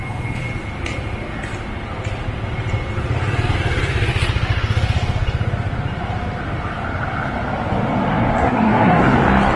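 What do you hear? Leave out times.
Road traffic on a wide city street.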